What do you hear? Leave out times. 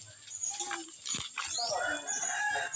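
Poultry calling.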